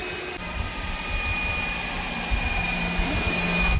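Twin electric motors and propellers of a radio-controlled Freewing OV-10 Bronco model plane flying overhead, a steady whine. A brief low thump near the end.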